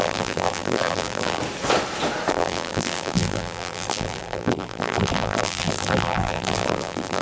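Irregular knocks and clatters of things being handled and moved about in a small room, a few a second, louder around five seconds in.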